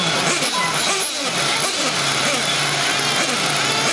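Several Traxxas Slash RC short-course trucks racing, their electric motors whining up and down in pitch over and over as they accelerate and brake around the track, several overlapping at once.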